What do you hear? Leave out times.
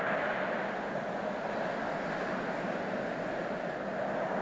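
Ocean surf.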